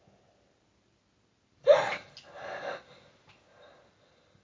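A person's sudden sharp gasp about one and a half seconds in, followed by a weaker breathy exhale.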